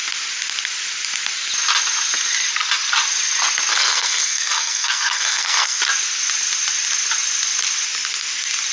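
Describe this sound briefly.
Kindling sticks crackling and popping as they catch fire in a small metal fire stand.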